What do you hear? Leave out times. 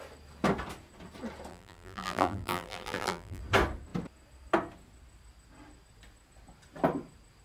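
Clicks and knocks of a portable butane gas stove being handled as a gas canister is fitted into it and its knob worked.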